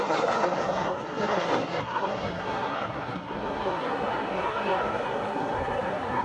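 Airbus A320's jet engines running at approach power as the airliner passes low and lands: a steady rushing engine noise with a steady whine in it, easing off about six seconds in.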